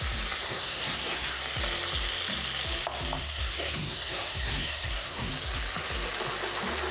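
Chicken pieces and sambal paste sizzling hard in hot oil in a steel wok on an induction hob, stirred and pushed around with a wooden spatula. The sizzle is a steady hiss, with short knocks from the spatula against the pan.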